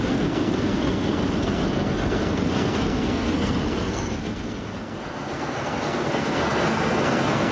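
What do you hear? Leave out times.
Cabin noise of a Boeing 737 jet.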